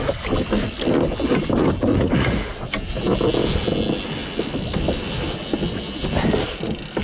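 Water splashing and slapping irregularly against a small boat's hull as a hooked bull shark thrashes alongside while its hook is being worked out.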